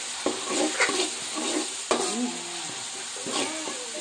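Spatula stirring and scraping spring onions, ginger and chili paste frying in a pan, with hot oil sizzling steadily under repeated sharp scrapes and knocks of the spatula against the pan.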